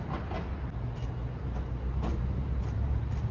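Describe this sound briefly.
Steady low rumble of city street traffic, with a few faint, irregular clicks over it.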